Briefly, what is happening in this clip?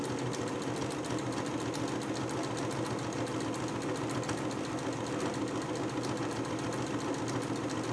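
Elgin electric sewing machine stitching steadily at an even, fast rhythm, edge-stitching a fabric border.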